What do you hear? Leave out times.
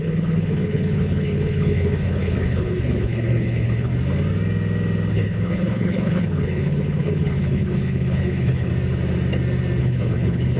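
Off-road buggy's engine running under load, heard from the driver's seat. Its pitch rises and falls repeatedly as the throttle is worked.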